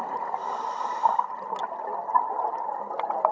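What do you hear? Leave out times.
Scuba diver breathing through a regulator underwater.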